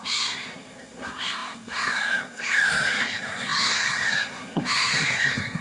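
A bird calling repeatedly, about five drawn-out calls that each slide down in pitch, with a single knock about four and a half seconds in.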